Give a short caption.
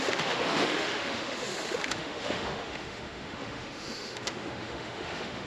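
Inlet water washing and splashing against jetty rocks, a steady rushing with a few faint clicks.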